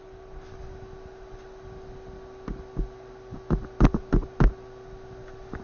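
A series of about six sharp knocks, bunched between about two and a half and four and a half seconds in, over a steady hum from the switched-on tube radio.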